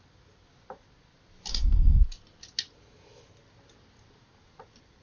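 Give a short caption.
Screws being tightened into the cast aluminium crankcase halves of a Minsk 125 motorcycle engine with a hand tool: scattered light metallic clicks.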